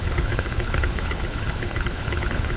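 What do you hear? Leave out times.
SeaArk aluminum fishing boat moving slowly under motor: a steady motor hum with water pattering and slapping against the hull, and a low wind rumble.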